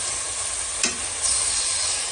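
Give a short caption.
Raw chicken pieces sizzling in hot oil with garlic in a metal pot, a steady frying hiss.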